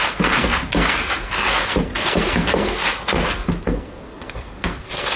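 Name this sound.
aluminium foil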